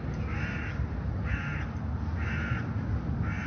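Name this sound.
crow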